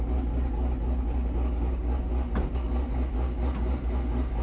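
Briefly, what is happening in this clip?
Cammed GMC Sierra V8 with a BTR stage 4 cam idling through a Corsa Extreme equal-length exhaust with no resonators.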